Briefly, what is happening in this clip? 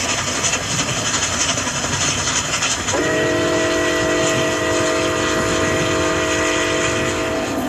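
Sound of a model diesel locomotive running, with steady engine and rail noise.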